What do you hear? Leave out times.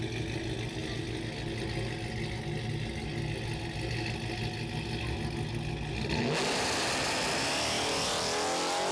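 Ram 1500 pickup's engine running and revving through a burnout and staging.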